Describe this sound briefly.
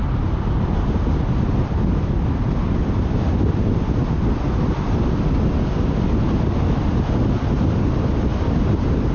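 Road and wind noise of a car driving on an open road.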